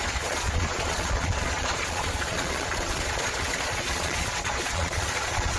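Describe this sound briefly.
Hooked trout splashing and thrashing at the water's surface as it is played close to the bank, over a low, uneven rumble.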